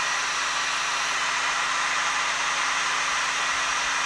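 Hand-held hair dryer running steadily on a loud, even blow with a constant motor hum, heating the adhesive around an iPad 2's screen so the glass can be pried off.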